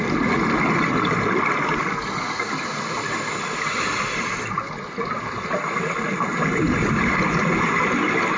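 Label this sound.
scuba bubbles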